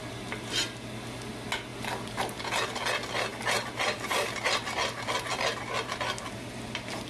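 Metal spatula scraping and stirring fried rice in a cast-iron skillet, quick repeated scrapes over a frying sizzle, as beaten egg is scrambled into the rice.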